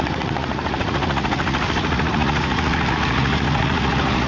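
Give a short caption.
Robinson R44 Raven II helicopter with its Lycoming IO-540 six-cylinder piston engine running at flight power as it lifts off into a low hover, the main and tail rotors turning. Loud and steady throughout.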